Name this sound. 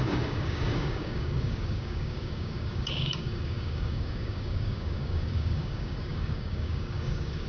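robot gripper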